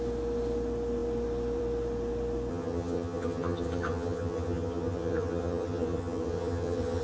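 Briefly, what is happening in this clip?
Percolated coffee pouring slowly from a stainless percolator's spout through a mesh strainer into a ceramic mug, a soft trickle under a steady hum.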